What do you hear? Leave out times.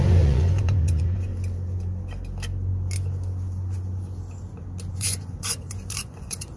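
Socket ratchet on an extension tightening the retaining bolt of a newly fitted ABS wheel-speed sensor: irregular runs of sharp clicks as the handle is swung back and forth, until the bolt is tight.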